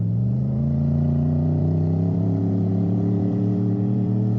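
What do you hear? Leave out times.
Dodge Ram 1500 pickup's engine revving hard under load as it tows a dead car uphill.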